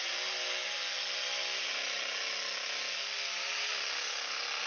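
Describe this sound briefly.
Naturally aspirated pulling tractor engine at full throttle under heavy load as it drags a weight-transfer sled, running loud and steady at high revs with a slight waver in pitch.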